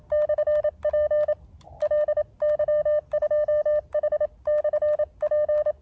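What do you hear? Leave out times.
Morse code (CW) on an Elecraft KX2 transceiver: one steady tone keyed on and off in several runs of dots and dashes during an exchange of calls and signal reports. Between the runs there is the hiss of the radio's narrow CW filter.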